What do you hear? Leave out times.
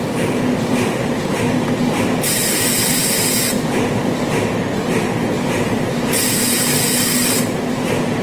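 CNC spring coiling machine running while it coils ultra-fine 0.05 mm medical wire: a steady mechanical hum with a low drone.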